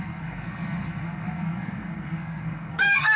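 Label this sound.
rooster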